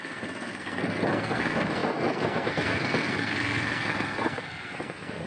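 Motorcycle riding over a rough gravel road: the engine running under wind on the microphone, with many small rattles and crunches from the stony surface. It grows louder about half a second in and eases off near the end.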